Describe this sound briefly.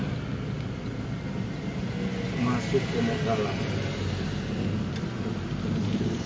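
Steady engine and road noise heard from inside a moving car driving through town traffic, with passing motorcycles.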